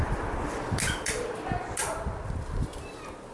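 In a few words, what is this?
click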